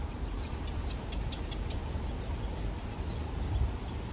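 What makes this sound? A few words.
birds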